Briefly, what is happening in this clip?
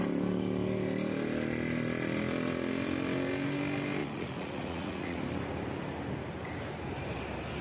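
Street traffic: motor vehicle engines passing and changing pitch as they speed up and slow down.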